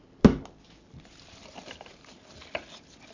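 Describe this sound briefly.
Two sharp knocks.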